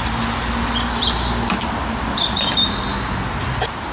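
Outdoor background rumble with a faint hum, a few sharp clicks, and small birds chirping briefly; the rumble drops away about three and a half seconds in.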